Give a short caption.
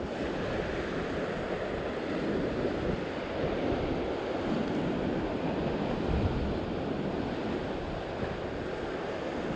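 Ocean waves surging and breaking against a rock ledge.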